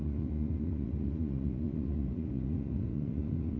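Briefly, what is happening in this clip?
Boeing 737-800's CFM56-7B turbofan engines heard inside the cabin beside the wing: a steady, even drone with a low rumble and a few held hum tones.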